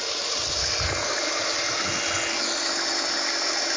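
Surface electric water pump on a borehole well with a deep-suction jet set, running steadily with a motor whine and hum, while its discharge pipe pours a stream of water onto the ground.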